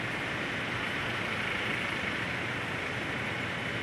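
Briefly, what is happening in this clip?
Distant hi-rail truck and maintenance-of-way machines rolling toward the crossing with a steady engine rumble.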